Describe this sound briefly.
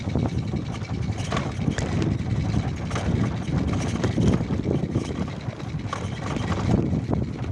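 Motorcycle engine running as the bike is ridden fast over a rough grassy dirt trail, with irregular knocks and rattles from the bumpy ground.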